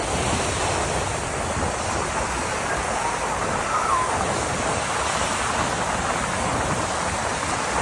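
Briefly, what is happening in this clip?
Sea surf washing onto a sandy beach, with wind rumbling on the microphone.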